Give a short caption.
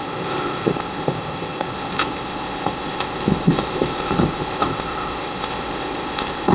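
Light plastic clicks and knocks of fishing tackle being handled in a bait boat's hoppers as it is loaded.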